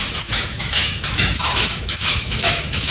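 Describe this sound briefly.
A dog whining faintly.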